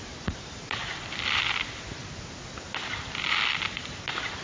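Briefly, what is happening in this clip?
Distant fireworks going off: about nine sharp, short bangs at uneven intervals.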